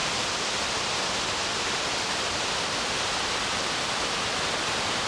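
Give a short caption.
Large waterfall with a heavy flow of water plunging over a rock ledge into a gorge: a loud, steady rush of falling water.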